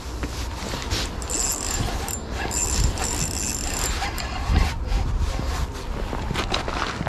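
Spinning reel being cranked in short spells as a lure is retrieved, giving a thin high whine each time, over a steady low rumble of wind on the microphone.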